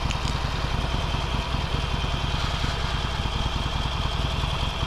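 Harley-Davidson Sportster's V-twin engine running steadily while riding, under a heavy even rumble of wind on the microphone.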